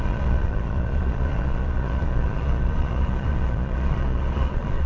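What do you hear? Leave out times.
Semi-truck at highway speed: a steady drone of diesel engine and road noise, with a few faint steady tones held above it and no change throughout.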